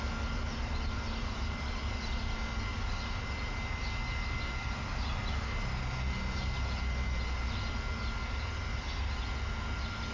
wastewater treatment plant, Marsaskala, Malta - sounds of purification devices
Wied il-Għajn, Malta, 7 April 2017